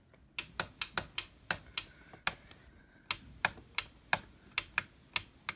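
A light switch flicked on and off over and over, flickering the room lights: a quick series of sharp clicks, about three a second, with a short gap near the middle.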